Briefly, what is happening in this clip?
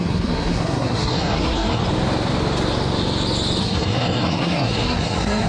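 Onboard sound of an indoor racing go-kart's petrol engine running hard, its pitch rising and falling with the throttle through the corners.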